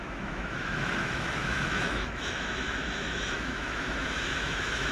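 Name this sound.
wind noise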